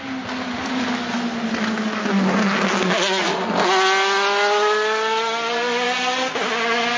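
The Zytek V8 of the MG-AR1 Furore race car passes close by. Its note falls as it comes off the throttle and grows louder, peaks about two and a half seconds in, and then rises steadily as the car accelerates away.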